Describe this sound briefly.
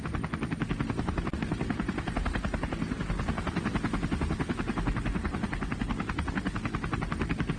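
DJI Phantom 2 quadcopter's propellers and motors, heard close from the on-board GoPro, making a steady, fast-pulsing buzz as the drone descends slowly in failsafe auto-landing.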